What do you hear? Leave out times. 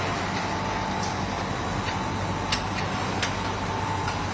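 Machinery of a candy-bar forming and packaging line running: a steady mechanical din with a faint steady whine and scattered sharp clicks.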